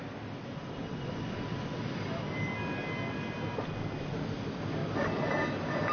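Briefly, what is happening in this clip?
Steady low hum and rumble of a large assembly hall.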